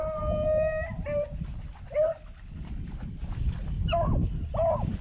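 Beagle baying on a rabbit's trail: one long held bay about a second long, then four short bays over the next few seconds. Steady low noise runs underneath.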